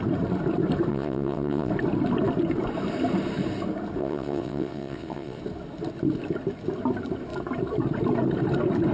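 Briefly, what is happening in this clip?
Muffled water noise heard underwater.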